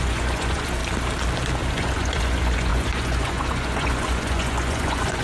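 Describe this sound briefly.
Green mango pickle simmering in oil and vinegar in a pan, sizzling with a steady patter of small crackles and pops as it finishes cooking, over a low steady hum.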